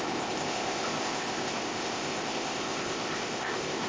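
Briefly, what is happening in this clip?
Aquarium aeration bubbling steadily, air bubbles rising through the tank water.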